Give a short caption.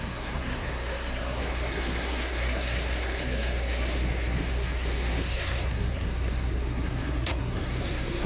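Car engine idling with a steady low hum that grows louder as it is approached.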